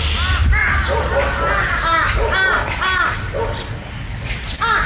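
Several crows cawing, short harsh caws coming two or three a second and overlapping, with a brief lull a little before the end; the uploader takes them for angry crows objecting to being filmed.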